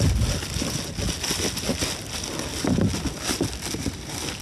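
Clear plastic bag crinkling and rustling as it is pulled off a folded plastic goose decoy, with two louder crackles: one just after the start and one about three seconds in.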